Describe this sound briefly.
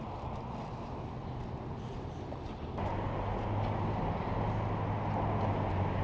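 Steady city traffic noise with no clear single event.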